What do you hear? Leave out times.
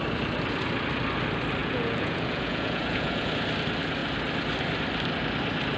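A vehicle's engine idling steadily, a low, even rumble.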